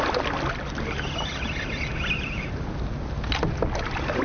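Water sloshing and lapping against a fishing kayak as its paddle is worked one-handed, under a steady low rumble of wind on the microphone. Scattered light knocks come through, with a sharper one a little before the end.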